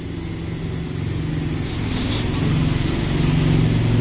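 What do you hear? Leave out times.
Old Regency Tornado desk fan running.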